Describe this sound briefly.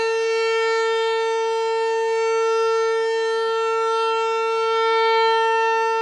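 American Signal T-128 rotating outdoor warning siren sounding its steady alert signal for a tornado drill.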